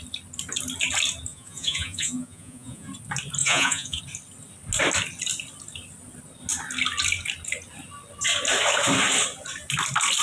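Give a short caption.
Shallow water in a plastic tub splashing and trickling in short, irregular bursts as a hand scoops and pours water over a baby monkey, with drips in between.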